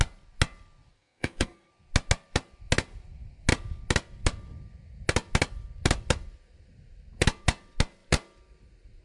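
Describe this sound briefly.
World Class Fireworks 'Flamethrower', a single-tube 70-shot repeater firework, firing shot after shot: sharp pops, often two or three close together, with short pauses between the clusters.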